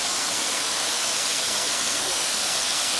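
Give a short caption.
A tall, narrow waterfall rushing steadily: an even, unbroken hiss of falling water.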